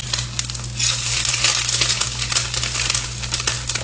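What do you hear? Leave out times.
An egg frying in olive oil in a frying pan: a continuous crackling sizzle full of small pops of spattering oil.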